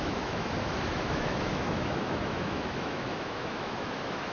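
Surf breaking on a sandy beach: a steady, even rush of waves.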